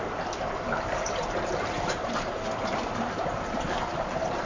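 Water gushing and splashing from the PVC elbow outlet of an airlift into a fish tank as the airlift, driven by a 60-watt LP-60 air pump, starts up.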